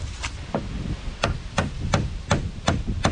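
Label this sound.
hammer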